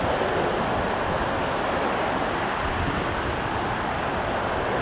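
Whitewater river rapids rushing, a steady wash of moving water without a break.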